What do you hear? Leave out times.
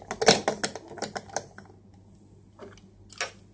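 Hard plastic toy boat pieces being handled and fitted together.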